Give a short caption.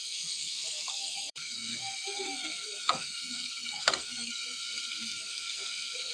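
Steady hiss of a gas stove burner.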